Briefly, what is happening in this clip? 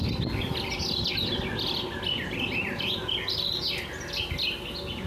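Several songbirds singing and chirping busily together over a faint steady hum.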